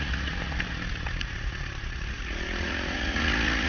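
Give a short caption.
KTM four-stroke single-cylinder dirt bike engine revving up and falling back again and again under riding load, heard from on the bike with heavy wind buffeting on the microphone.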